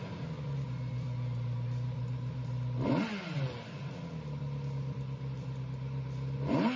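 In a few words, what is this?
motorcycle engine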